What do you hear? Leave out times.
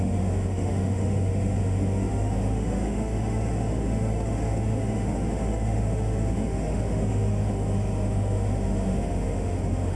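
Cessna 150's Continental O-200 four-cylinder engine and propeller running steadily under power, heard from inside the cockpit during a powered approach into a strong headwind.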